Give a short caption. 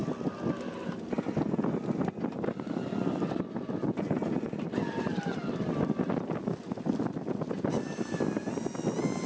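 Fishing boat's engine and net-hauling machinery running while a gill net full of fish comes aboard over the rail, with a constant rattle and clatter. Over it a machine whine slides down in pitch a few times.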